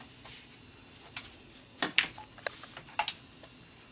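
Billiard balls clacking together on a pool table: about half a dozen sharp, irregular clicks, starting about a second in and ending shortly before the end.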